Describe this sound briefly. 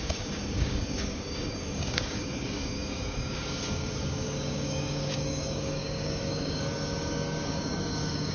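Samsung ecobubble 8 kg front-loading washing machine in its wash cycle: the drum motor runs with a steady hum and a faint, slightly rising whine.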